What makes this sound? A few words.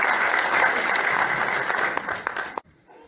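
applause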